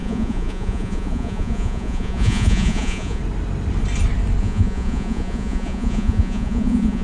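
City bus engine and drivetrain running while underway, heard from inside the passenger saloon. There is a short burst of air hiss about two seconds in, and a steady whining tone in the last couple of seconds.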